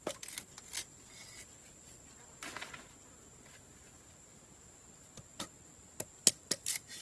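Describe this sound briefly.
Green bamboo being split into thin strips with a knife.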